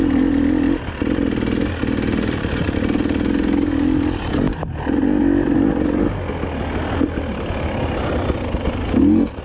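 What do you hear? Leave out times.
Two-stroke enduro motorcycle being ridden hard, its engine revving up and down as the throttle opens and closes, with short drops in pitch where the rider backs off.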